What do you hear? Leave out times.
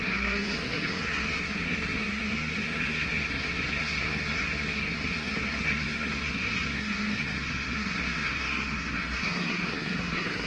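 Yamaha R1 sport bike's inline-four engine running steadily under way, over a constant rush of noise.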